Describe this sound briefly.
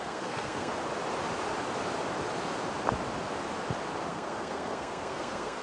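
Sea waves washing against the shore with wind, a steady rush, with a few faint clicks or knocks.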